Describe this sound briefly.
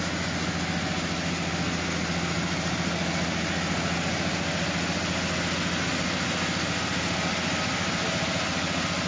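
Large sawmill band saw running and cutting lengthwise through a dry tamarind log: a steady, loud mix of the machine's motor tone and the blade's hiss through the wood.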